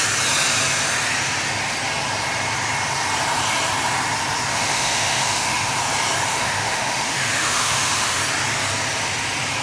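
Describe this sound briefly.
A handheld hot-air dryer blowing steadily, drying freshly sprayed leather lacquer. Its sound wavers a little as it is moved over the surface.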